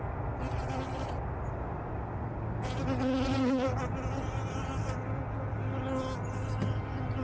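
Honeybees buzzing at the hive entrance; one flies close past, its buzz swelling loud and wavering about two and a half seconds in, with fainter passes later.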